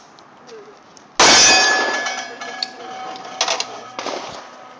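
.45 ACP pistol fired once, about one and a half seconds in, followed by a metallic ring that fades over about a second and a half, typical of a steel target being hit. A few light knocks follow.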